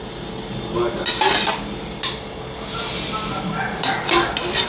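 Metal spoon clinking against a metal bowl and a baking dish as melted margarine is scooped out and spread. There are several sharp clinks: two about a second in, one a moment later, and three more close together near the end.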